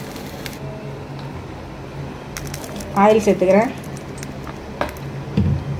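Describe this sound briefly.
Mostly speech: two short spoken phrases over a steady low hum, with a few faint clicks and a soft low knock in between.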